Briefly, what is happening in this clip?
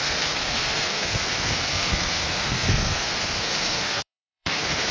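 Heavy rain falling steadily.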